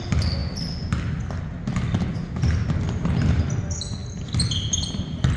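Basketball dribbled on a hardwood gym floor, bouncing over and over, with short sneaker squeaks on the court.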